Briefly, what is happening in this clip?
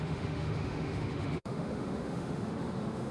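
Steady in-flight cabin noise of an Airbus A380 airliner: a continuous low rush of airflow and engines, with two very brief dropouts.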